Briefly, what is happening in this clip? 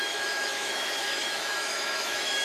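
SehenTools 12 V 60 W handheld car vacuum cleaner running steadily with a high motor whine while its nozzle is worked over a car boot mat, sucking up dust and grit.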